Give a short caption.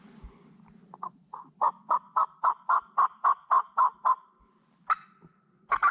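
Turkey yelping.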